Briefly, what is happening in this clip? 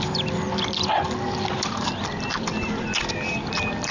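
Close-up eating noises of someone chewing a mouthful of spicy tofu balado and rice, with wet chewing and lip smacking and many irregular sharp clicks.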